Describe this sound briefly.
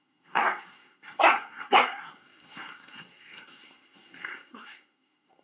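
French bulldog barking in play: a string of short, sharp barks in irregular clusters, with growls in between.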